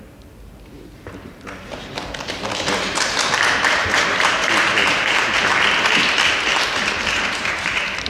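Audience applauding: the clapping starts about half a second in, builds to a steady peak and fades out near the end.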